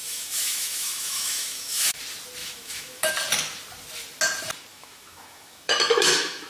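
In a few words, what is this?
kitchen utensils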